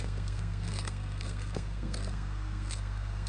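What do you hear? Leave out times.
Kubota tractor engine running steadily, with scattered crackles and snaps of twigs and brush.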